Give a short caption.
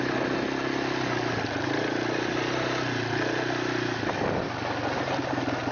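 Quad (ATV) engine running as the machine rides along, its pitch rising and falling a little with the throttle, at a steady loudness.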